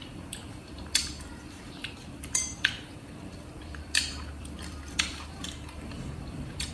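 Scattered light clinks and taps of dishes and eating utensils, a few seconds apart, over a low steady hum.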